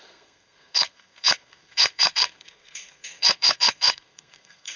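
M4-style airsoft rifle firing single shots: about a dozen sharp cracks in quick runs of two to four.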